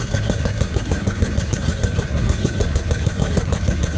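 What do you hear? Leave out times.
Lister D single-cylinder petrol stationary engine running on its first start after more than twenty years, a steady rapid train of firing beats. The owner finds it quite jumpy and puts that down to ignition timing and carburettor settings that still need adjusting.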